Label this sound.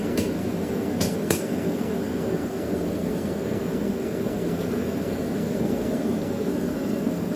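hammer and anvil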